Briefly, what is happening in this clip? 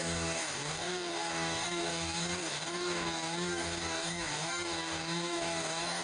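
Power saw running and cutting wood, a steady motor hum whose pitch dips briefly now and then.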